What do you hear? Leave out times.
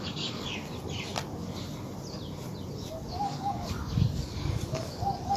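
Birds calling.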